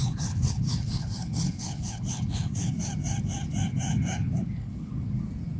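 Greater coucal chick in the nest giving a fast series of short, even begging calls, about five a second, which stop about four and a half seconds in, over a steady low rumble.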